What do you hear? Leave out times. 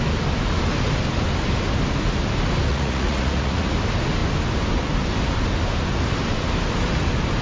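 Fast mountain river rushing over boulders and rapids: loud, steady whitewater noise.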